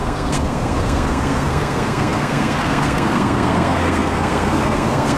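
Steady low rumble of outdoor background noise, with a couple of faint clicks.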